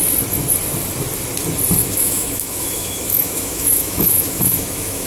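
Silicone spatula spreading a moist chicken filling over a flour tortilla on a wooden board: soft, irregular scraping and squishing strokes, with short bursts of high hiss.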